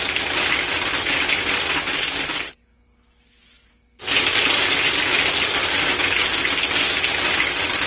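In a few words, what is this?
airsoft gun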